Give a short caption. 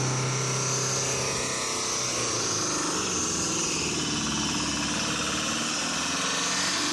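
Box truck's diesel engine in runaway, over-revving at a steady high speed with a loud drone. It is running on engine oil pushed into the intake past a blown turbo seal, so it won't stop with the key off.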